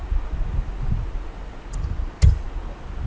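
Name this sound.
keyboard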